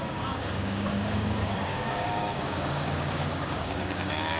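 Street traffic: vehicle engines running steadily, with a motor scooter passing close and its engine rising in pitch near the end.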